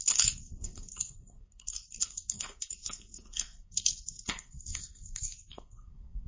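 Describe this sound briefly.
Aluminum foil tape being handled and pressed onto a computer motherboard.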